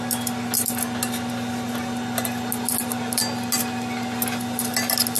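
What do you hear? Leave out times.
Metal kitchen tongs clinking and tapping against a cast iron skillet as pieces of baked eggplant and salmon are moved, a dozen or so light, irregular clicks over a steady hum.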